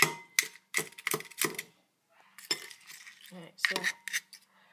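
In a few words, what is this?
utensil on bowl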